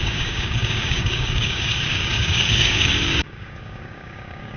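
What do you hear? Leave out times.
Motorbike riding.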